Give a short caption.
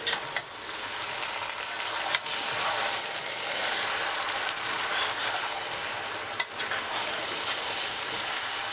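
Long metal spoon stirring canned beans into browned ground beef in a stainless steel pot: a steady wet churning noise with a scatter of sharp clinks where the spoon strikes the pot.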